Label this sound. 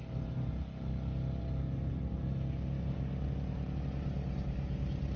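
UTV engine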